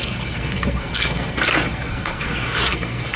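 Soft rustling of butcher paper and a few light clicks as barbecue brisket is handled and pulled apart by hand, over a steady low room hum.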